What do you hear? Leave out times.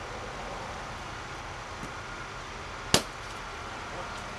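Gloved punches smacking into focus mitts.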